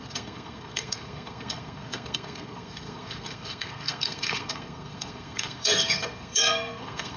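Table knife working a stick of butter in its paper wrapper: small clicks and rustles. Then two sharp metallic clinks with a short ring, about two-thirds of the way through, as the knife knocks against the cast iron skillet, dropping butter into the pan.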